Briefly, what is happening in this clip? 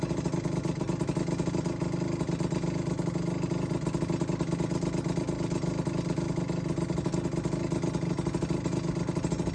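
Yamaha TZR two-stroke motorcycle engine idling steadily while the bike stands.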